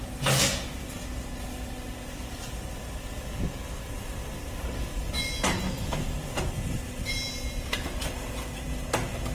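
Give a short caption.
SM-X concrete roof tile machine running with a steady hum from its electric drive.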